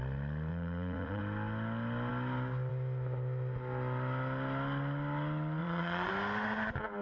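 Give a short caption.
Exhaust note of a Ford Fiesta ST180's turbocharged 1.6 four-cylinder through a Milltek non-resonated exhaust with a decat, heard at the tailpipes while driving.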